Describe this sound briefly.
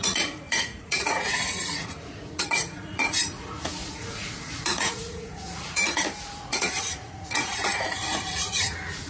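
Spatula stirring cluster beans sautéing in butter in a stainless steel pan.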